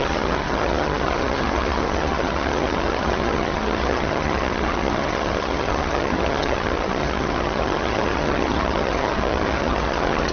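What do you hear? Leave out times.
Small creek running over rocks: a steady rush of flowing water, with a few brief low bumps.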